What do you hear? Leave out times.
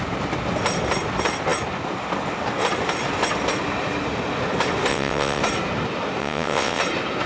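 A steam locomotive hauling a passenger train approaches and passes close by, its wheels clicking over the rail joints.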